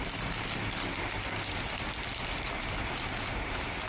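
Greaseproof paper crinkling and rustling as it is folded and creased into an envelope around a piece of chicken, with irregular light taps as fingers press it flat on a wooden table.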